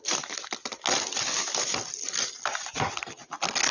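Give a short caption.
Plastic shrink-wrap crinkling and tearing as it is stripped off a sealed cardboard box of trading cards.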